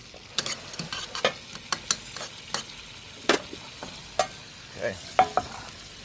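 Wooden spoon stirring and scraping mushroom risotto in a metal pan, with irregular sharp knocks of the spoon against the pan over a faint steady sizzle from pans on the stove.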